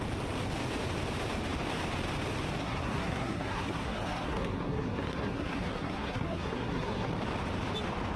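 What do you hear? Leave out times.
Steady rush of wind and road noise on a motorcycle-mounted action camera's microphone while riding at road speed, with no speech.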